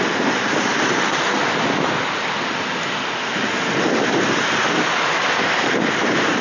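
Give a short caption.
Cars driving past one after another on the road, a steady tyre and road noise that swells as each one passes, with wind buffeting the microphone.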